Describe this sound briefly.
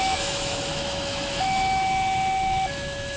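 Railway level-crossing alarm siren of the "Alarm Indonesia" type sounding while the crossing is closed.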